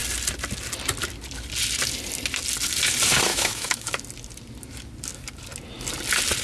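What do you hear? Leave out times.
Padded paper envelope crinkling and rustling as it is handled and opened, in irregular sharp crackly bursts with short pauses between.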